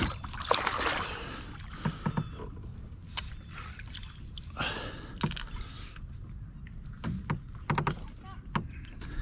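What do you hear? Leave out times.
A bass splashing at the surface as it is netted beside a fishing kayak.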